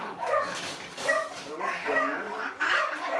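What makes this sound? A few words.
cat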